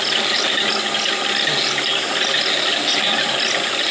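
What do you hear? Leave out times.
Rainforest ambience.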